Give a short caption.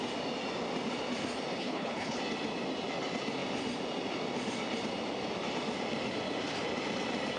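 Container freight wagons of a JR Freight train rolling past at speed, a steady clatter of wheels on the rails with regular clicks over the rail joints.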